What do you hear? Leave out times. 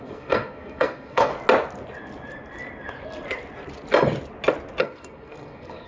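Irregular sharp clinks and knocks of kitchenware being handled while minced meat is seasoned: a small glass spice jar, a little salt cup and a ceramic bowl on a wooden board, picked up, tapped and set down, some in quick runs of two or three.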